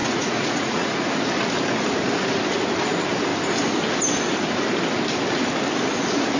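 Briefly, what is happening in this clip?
Steady rain falling on dense tropical foliage.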